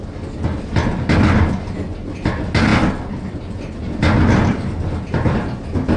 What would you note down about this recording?
At the roof level of the old mill. The sound of the flour mixers internal mechanic. Im Dachgeschoß der Mühle. Eine Aufnahme der inneren Mechanik des Mehlmischers. À l’étage sous le toit du vieux moulin. Le bruit extérieur du moulin à farine.